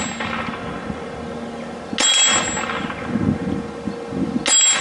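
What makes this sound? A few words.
pistol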